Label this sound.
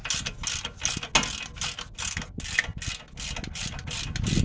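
ratchet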